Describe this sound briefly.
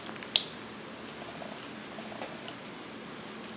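Short sharp snicks of a whittling knife cutting small chips from a wooden carving, three of them.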